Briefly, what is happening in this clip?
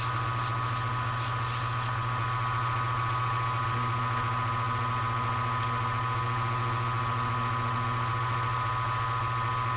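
Milling machine running steadily under power, its motor giving a constant hum and a high steady whine.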